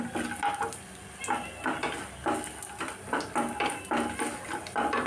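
Wooden spatula stirring makhana (fox nuts) and dry fruits in ghee in a kadhai, scraping and knocking against the pan in short strokes about twice a second.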